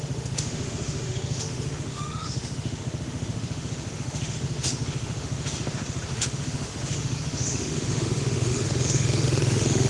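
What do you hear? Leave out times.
Road traffic going by: a steady engine hum.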